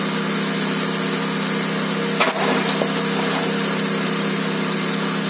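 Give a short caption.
Gasoline kinetic log splitter's small engine running steadily.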